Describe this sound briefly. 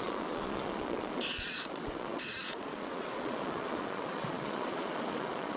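Steady rush of flowing river water, broken by several short, sharp hissing swishes.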